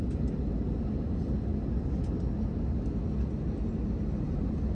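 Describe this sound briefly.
Cabin noise of an Airbus A320 with CFM56-5B engines during the final descent and landing: a steady, loud low rumble of engines and airflow.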